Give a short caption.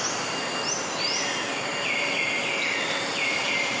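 Forest insects calling.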